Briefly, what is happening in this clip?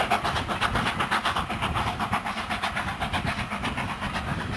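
Steam locomotive working hard up a steep gradient with a heavy train, its exhaust beats carrying across open country.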